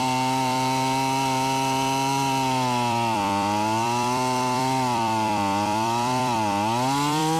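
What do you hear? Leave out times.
Small two-stroke chainsaw running at full throttle while cutting through a log, its engine note dipping in pitch as it bogs under load several times.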